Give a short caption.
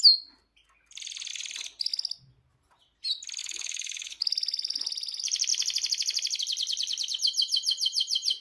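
Domestic canary singing.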